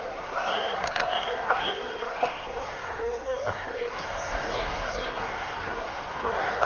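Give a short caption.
Birds calling: groups of quick, high chirps and runs of lower repeated notes, over a steady background hiss. Now and then a soft snap or rustle of herb stems is heard as leaves are picked off by hand.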